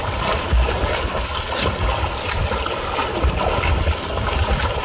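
River water splashing and sloshing around two swimmers, with a few sharper splashes, over wind buffeting the microphone.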